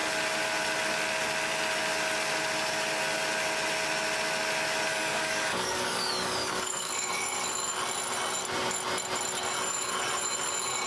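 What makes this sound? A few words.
die grinder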